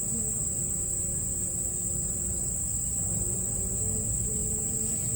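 Steady high-pitched chorus of insects, one even unbroken buzz, over a faint low rumble.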